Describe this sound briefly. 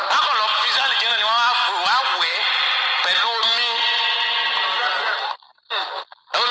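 A voice talking steadily, with a thin, radio-like sound.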